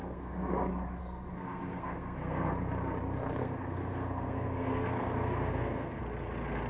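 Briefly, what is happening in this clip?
Helicopter flying overhead.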